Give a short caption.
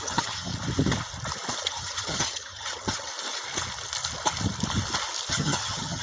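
Water splashing and sloshing from a swimmer's arm strokes and kicks in a farm pond, coming in irregular strokes.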